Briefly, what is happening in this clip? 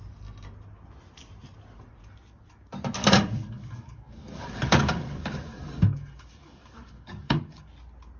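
A metal pie pan being loaded into a countertop electric oven.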